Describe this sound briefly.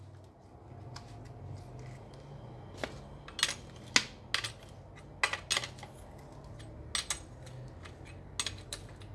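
Sharp metallic clicking and clinking of a 14 mm wrench on the head bolts of a high-pressure piston pump as the bolts are tightened.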